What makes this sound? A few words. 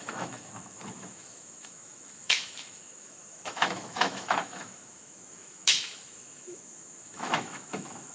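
rocks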